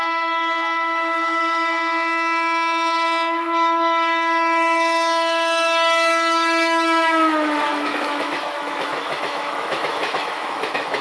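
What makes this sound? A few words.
train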